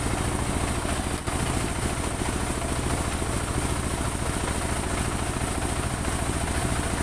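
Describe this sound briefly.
Engine-driven portable bandsaw mill sawing a slab of saman (rain tree) wood: the engine runs steadily under load with a high hiss from the blade.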